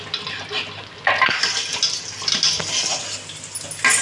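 A metal ladle stirs and sloshes thick mutton nihari gravy in a metal pot as a flour-and-water slurry is mixed in. The ladle clinks against the pot a couple of times, once about a second in and again near the end.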